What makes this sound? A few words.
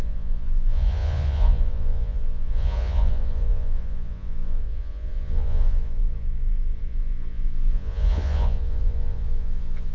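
car engine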